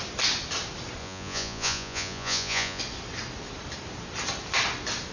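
Tarot cards being shuffled by hand: a string of short, irregular card slaps and clicks, about sixteen over six seconds.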